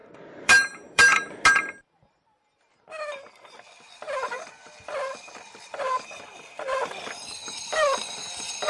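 Forging hammer striking iron on an anvil three times in quick succession, each blow ringing, as the metal is beaten to a point. After a brief gap, a dog barks repeatedly, about once a second.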